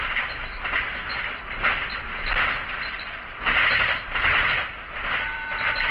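City bus running along its route, heard from the driver's seat: uneven surges of noise and rattling, loudest a little under four seconds in and again just after four seconds.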